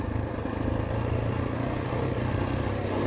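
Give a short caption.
Single-cylinder four-stroke dirt bike engine running steadily while being ridden, with mild rises and falls in throttle.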